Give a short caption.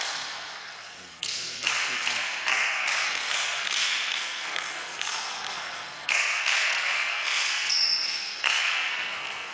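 Table tennis rally: the ball clicks off bats and table in quick, irregular strikes, each hit echoing in a large gym hall, with short high squeaks scattered through.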